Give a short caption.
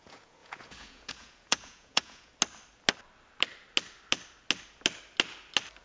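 Hammering on a wooden pallet-board frame with the back of a hatchet: a few scattered knocks.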